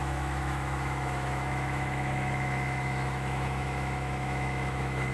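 Fishing boat's engine running steadily: a constant low drone with a thin steady whine above it.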